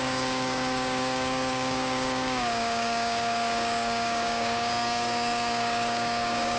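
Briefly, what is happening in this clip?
Electric motor and propeller of a Skywalker RC plane running steadily in flight, a continuous whine over wind hiss.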